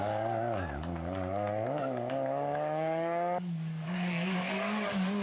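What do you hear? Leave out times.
Rally car engines revving hard through a stage, the pitch climbing under acceleration and dropping at each gear change and lift-off, over several passes joined by abrupt edits.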